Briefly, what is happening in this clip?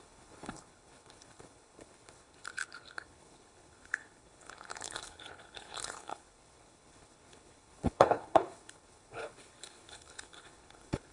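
Metal spoon scraping and stirring dry flour in a glass bowl, with sparse light clicks.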